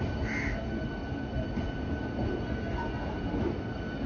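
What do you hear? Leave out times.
South Eastern Railway electric local train rolling past on the next track, a steady rumble.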